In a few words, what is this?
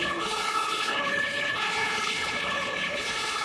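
fire engine siren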